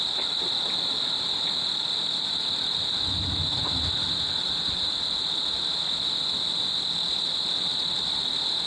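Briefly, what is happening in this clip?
Steady, unbroken high-pitched cricket chorus in the woods.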